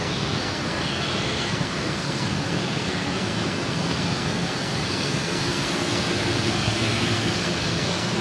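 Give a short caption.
EMD diesel-electric locomotive running light, its engine rumble slowly growing louder as it approaches, mixed with steady road-traffic noise.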